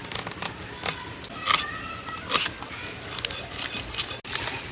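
A knife scraping and clicking against small fish as they are scaled and cleaned by hand: scattered short, light scrapes and ticks.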